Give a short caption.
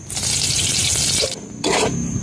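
Food frying in a hot wok and stirred with a metal spatula.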